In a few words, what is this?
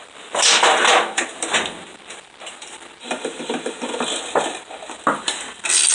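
hand tools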